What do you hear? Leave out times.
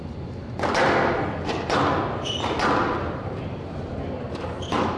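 Squash rally.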